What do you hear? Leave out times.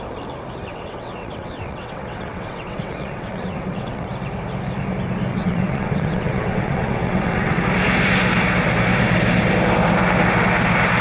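Class 60 diesel locomotive's Mirrlees Blackstone engine running under power as it hauls a rake of tank wagons by.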